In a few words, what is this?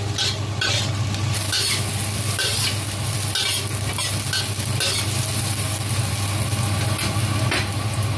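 wok stir-frying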